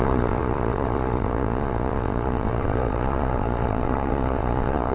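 Rotax 912 ULS four-cylinder aircraft engine and propeller running steadily at low power, heard from outside the cabin.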